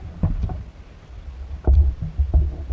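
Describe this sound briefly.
Water slapping against a plastic fishing kayak's hull in light chop.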